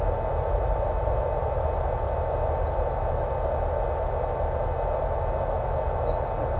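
Small electric RC plane in flight: an E-flite Power 10 brushless motor turning an 11x7 APC propeller at steady throttle, heard as a constant whine under a dense hiss of wind and static.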